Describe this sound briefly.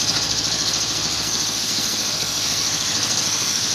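Large band saw running steadily while planks of jackfruit wood are ripped on it: a loud, even cutting hiss over a low motor hum, with a few faint clicks.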